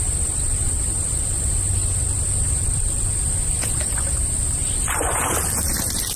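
Steady high-pitched insect chorus buzzing from the pond margins. Near the end, a short swish and a few sharp clicks as a fishing rod is cast and its reel works.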